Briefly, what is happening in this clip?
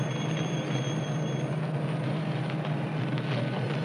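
Steady background hiss and low hum of an old live recording, with a few faint clicks, in a pause between phrases of a Quran recitation.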